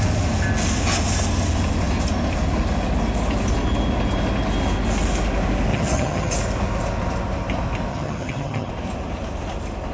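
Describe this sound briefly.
Canadian National diesel locomotive passing close by.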